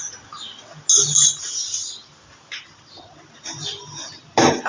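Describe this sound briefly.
A metal spoon clinking and knocking against glass dishes.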